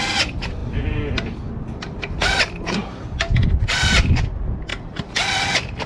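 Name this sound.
cordless drill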